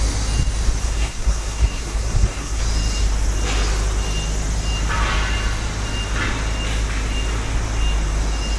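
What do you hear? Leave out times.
Outdoor city ambience: a steady low rumble of traffic, with a faint high beep repeating at an even pace through most of it, like a vehicle's reversing alarm.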